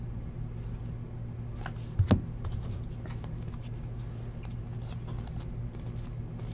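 Football trading cards being flipped through by hand: soft flicks and slides of card stock against card stock, with a sharper double tap about two seconds in. A faint steady low hum runs underneath.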